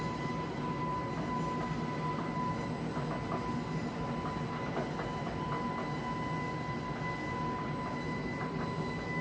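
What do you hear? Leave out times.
Plasma electrolytic oxidation cell pulsed at 1000 Hz: a steady high whine at the pulse frequency, with faint crackling from the microdischarges on the sample. Under it runs a steady low machine hum.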